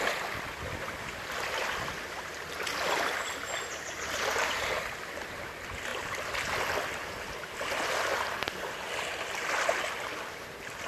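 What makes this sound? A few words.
waves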